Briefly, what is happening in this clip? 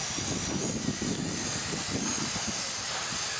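WL Toys Q212 quadcopter in flight, a faint high wavering whine of its propellers heard under a louder, uneven low outdoor rumble.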